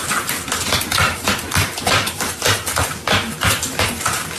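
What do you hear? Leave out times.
A cat working at a shallow cardboard tray with its paws and mouth.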